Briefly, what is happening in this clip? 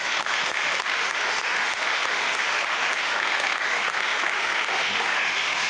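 Audience applauding.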